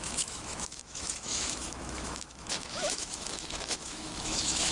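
A puppy nosing and shuffling through dry grass with patches of snow: irregular rustling and crackling with many small clicks, and a faint short squeak about three seconds in.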